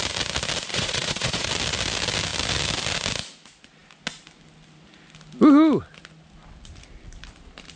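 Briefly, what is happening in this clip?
Ground fountain firework (a red and green fountain) spraying sparks with a loud, steady hiss.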